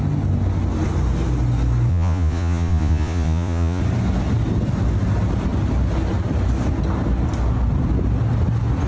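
A loud, steady low rumble of an engine running.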